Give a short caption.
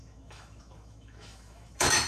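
Cookware clattering on a kitchen counter.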